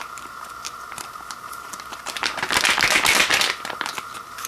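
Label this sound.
plastic packaging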